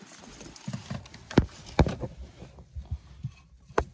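Knocks and clicks of something being handled: three sharp ones, about a second and a half, two seconds and four seconds in, among softer thumps.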